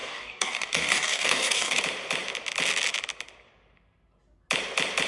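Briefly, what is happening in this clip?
Aerial fireworks display: dense volleys of sharp crackling reports from bursting shells. They come in three waves.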